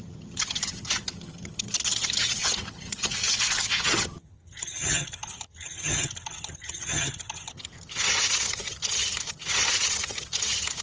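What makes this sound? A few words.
slime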